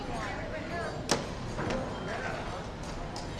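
Background voices talking, with one sharp click a little under one and a half seconds in.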